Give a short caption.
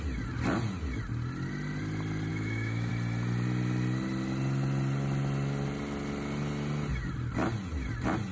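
Triumph Sprint ST 1050's inline three-cylinder engine running through an aftermarket Delkevic single round carbon silencer.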